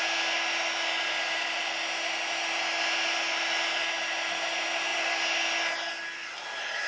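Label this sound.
heat gun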